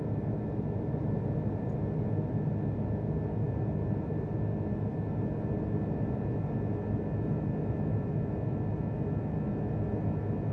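Airliner cabin noise in flight: the steady rush of jet engines and airflow heard from inside the cabin, with a faint steady whine above it.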